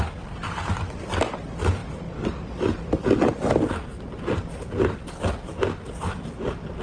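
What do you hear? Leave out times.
Freezer frost being bitten and chewed: irregular runs of crisp, crackly crunches.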